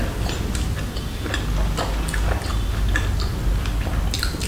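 People chewing food close to the microphone: soft, wet chewing with scattered small clicks.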